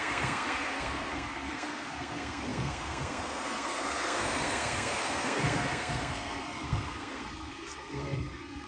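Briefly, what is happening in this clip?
Road noise from a car being driven: a steady low rumble of engine and tyres, with a rushing hiss of wind that swells and fades several times.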